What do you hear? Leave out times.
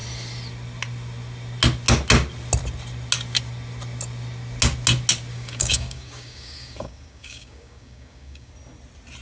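Sharp metallic taps in short runs of three or four: a small hammer tapping a pin punch to drive the pins out of a Glock pistol frame during disassembly.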